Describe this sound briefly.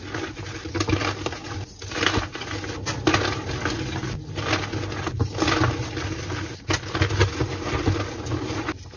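Gym chalk blocks being crushed and crumbled by hand, a continuous irregular crunching and crackling as pieces and powder break apart and fall onto a pile, over a steady low hum.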